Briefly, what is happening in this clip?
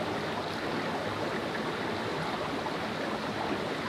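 Forest stream flowing, a steady, even rush of water with no change in level.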